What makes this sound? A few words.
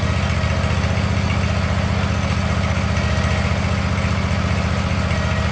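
lawn mower engine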